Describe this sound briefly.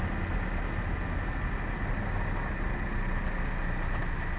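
A car driving over brick pavement, with tyre noise and engine running.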